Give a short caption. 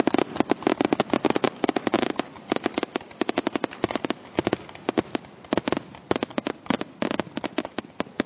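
Fireworks display.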